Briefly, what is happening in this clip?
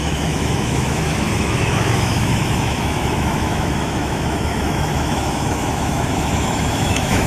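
Large diesel coach engines idling, a steady low hum, with voices in the background.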